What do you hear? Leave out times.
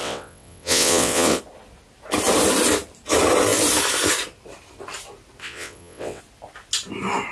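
A person slurping ramen noodles from a spicy stew.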